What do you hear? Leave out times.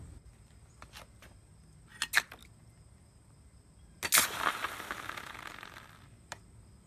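Hot zinc ingots tipped out of a metal muffin pan into a tub of cool water to finish cooling: a few light metal clicks.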